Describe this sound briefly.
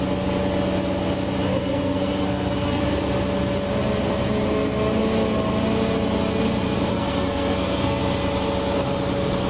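Diesel engine of an excavator running steadily at idle.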